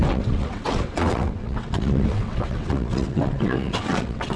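Irregular knocks and thuds of footsteps and handled gear on a wooden pier's planks, with a low rumble underneath.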